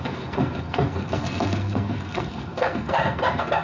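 A cloth rubbed hard back and forth over a plastic headlight lens, giving short rhythmic squeaks about three to four times a second, louder in the last second or so.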